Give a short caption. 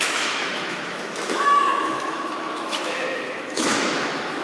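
Roller hockey play in a sports hall: hockey sticks clacking and thudding against each other and the floor, with scattered shouts, all echoing in the hall.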